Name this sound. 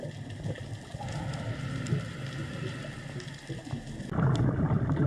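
diver bubbles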